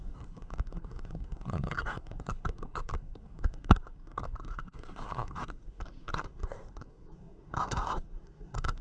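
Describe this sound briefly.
Scattered clicks, light knocks, scrapes and rustles of dishes and handling at a dining table.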